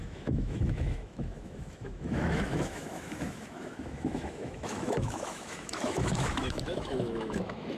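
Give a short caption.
Kayak paddle strokes splashing and water sloshing against a WaveHopper kayak's hull, in uneven bursts.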